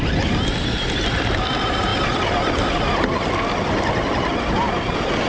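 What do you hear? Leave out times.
Onboard sound of a 1/10-scale RC truck driving over dirt: its motor and gears whine, rising and falling with the throttle, over a steady rumble of the chassis on rough ground.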